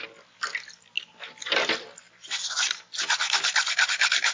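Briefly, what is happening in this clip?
A toothbrush scrubbing the plastic body and chassis of a toy model car in soapy water, in repeated runs of strokes with short pauses and a few dull knocks of the part being handled. A few faint clicks of a small metal tool on the plastic come first.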